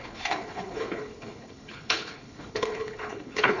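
A few small clicks and knocks as a microscope's power plug is pushed into a lab-bench outlet, with one sharp click about two seconds in. This is the little click heard as the microscope went in, when the other microscopes on the circuit cut out.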